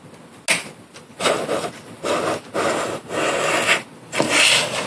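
Handling noise from an Olympus OM10 35mm SLR being shifted about on a wooden table: a sharp click less than a second in, then four rubbing, scraping strokes.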